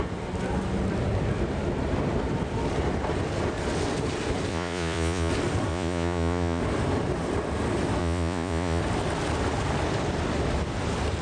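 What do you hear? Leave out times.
Peter Witt tram running along wet street track, heard from on board: a loud, steady low rumble with rain noise, and a faint whine that rises and falls.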